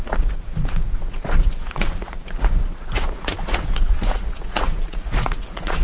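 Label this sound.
footsteps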